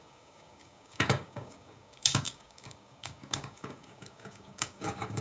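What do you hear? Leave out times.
Plastic K'nex pieces clicking and snapping together as they are handled and fitted.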